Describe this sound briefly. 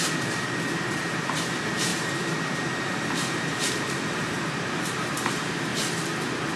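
Steady mechanical hum with a thin high whine, such as an air-conditioning or refrigeration unit makes.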